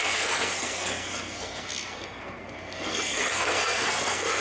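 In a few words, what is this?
drill mixer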